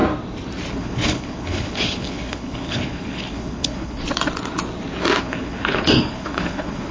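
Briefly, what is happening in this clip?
Someone eating a bowl of granola with fruit: scattered short clicks of a spoon against a ceramic bowl and crunchy chewing.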